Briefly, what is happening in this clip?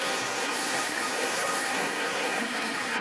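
Caterpillar 336F long-reach demolition excavator running, its Cat C9.3 diesel engine and hydraulics giving a steady drone with a constant whine.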